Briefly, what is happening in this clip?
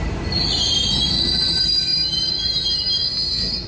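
New York City subway train slowing into a station.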